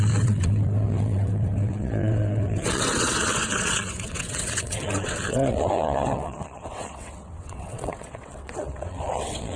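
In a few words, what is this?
car, food wrapper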